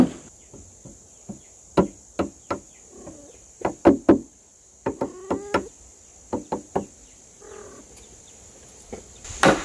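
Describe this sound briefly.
Claw hammer driving nails into wooden boards.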